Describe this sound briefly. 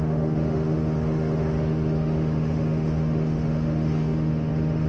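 Bucket truck's engine running steadily at a raised speed to drive the aerial lift's hydraulics while the boom moves.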